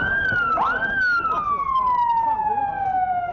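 Emergency vehicle siren rising quickly in pitch twice, then sliding slowly and steadily down as it winds down.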